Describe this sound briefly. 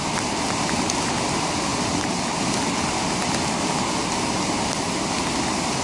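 A waterfall and whitewater rapids rushing steadily.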